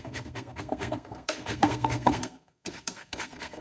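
Orange peel rubbed hard against a small metal hand grater, grating zest: rapid rasping scrapes, with a short pause about two and a half seconds in.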